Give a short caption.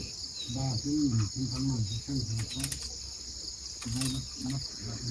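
A steady, high-pitched chorus of insects runs throughout, faint overall. Over it a man's voice speaks softly in three short stretches, with a few faint clicks.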